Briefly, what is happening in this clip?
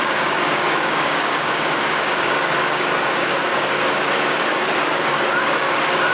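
Steady drone of a motorboat's engine under way, mixed with rushing water and wind noise on the boat.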